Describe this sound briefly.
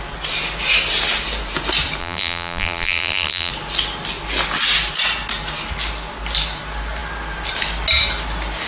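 Boiled crayfish shells crackling and snapping as they are peeled apart by hand: irregular small clicks.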